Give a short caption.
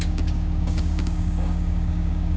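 School bus engine idling steadily.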